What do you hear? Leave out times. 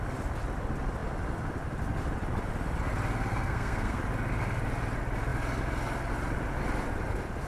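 Motorcycle engine running steadily at road speed, heard over a continuous rush of wind and road noise.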